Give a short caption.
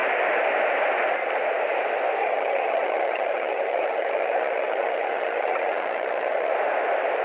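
Wind rushing through the conifer treetop at the nest camera's microphone, swelling in a few gusts, with two short clicks.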